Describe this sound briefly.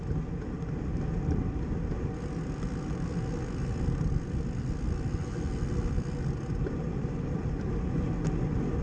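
Steady wind rumble and buffeting on the microphone, mixed with tyre and road noise from a racing bicycle at speed.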